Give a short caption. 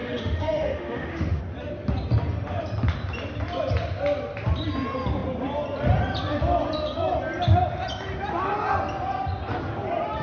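Basketball dribbled on a hardwood gym floor, with crowd voices and shouts echoing around the gym.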